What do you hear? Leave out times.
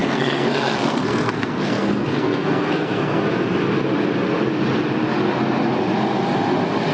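A field of IMCA Northern SportMod dirt-track race cars running at speed, their V8 engines blending into one steady, loud drone.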